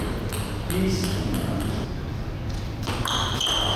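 A table tennis ball is struck by the bats and bounces on the table in a rally. It makes a quick series of sharp clicks, each with a short ringing ping, starting about three seconds in after a quiet lull.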